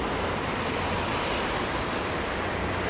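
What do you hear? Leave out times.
Fire engines running steadily while pumping, their low engine hum under an even hiss of hose streams spraying water.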